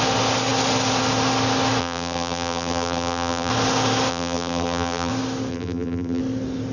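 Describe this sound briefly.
John Deere C670i HillMaster combine harvester working in wheat, its engine and threshing machinery running as a steady droning hum.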